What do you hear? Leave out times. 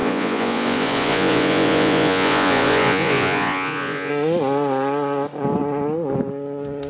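Dirt bike engine accelerating hard, its pitch climbing and dropping back at each of several upshifts.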